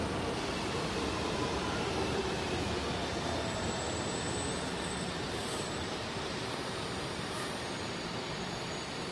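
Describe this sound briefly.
São Paulo Metro Line 1 train pulling into the platform and braking.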